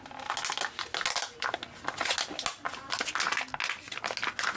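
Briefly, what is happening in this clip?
Clear plastic packs of Canon 240 black and 241 colour ink cartridges being opened by hand.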